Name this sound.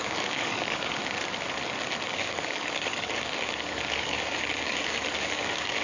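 background noise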